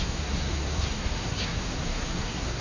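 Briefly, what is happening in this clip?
A flock of Eurasian tree sparrows chirping as they feed on the ground, adults and begging young.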